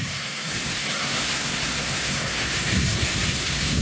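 Torrential hurricane rain pouring down in a loud, steady hiss. Wind gusts buffet the microphone in irregular low rumbles, strongest near the end.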